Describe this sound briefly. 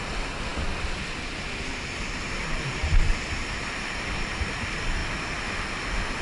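Whitewater rapids rushing close around a kayak, with low buffeting thumps on the microphone.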